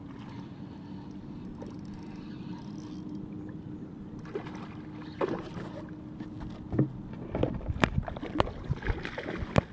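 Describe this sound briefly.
A hooked striped bass fighting on the surface on a calm river.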